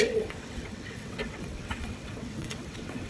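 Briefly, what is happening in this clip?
Handling noise.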